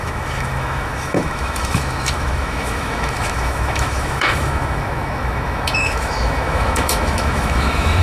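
A few sharp knocks and taps as the cable modem board and multimeter probes are handled on the work mat. The loudest knock comes about four and a half seconds in, over a low steady hum.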